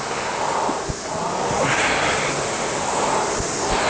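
Concept2 indoor rower's air flywheel whirring, swelling with one drive stroke about halfway through and easing off on the recovery, with a couple of faint knocks from the machine.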